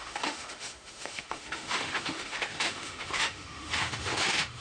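Long bamboo poles being moved by hand: a series of irregular wooden knocks and clatters with scraping as the poles strike and slide against each other, busiest in the second half.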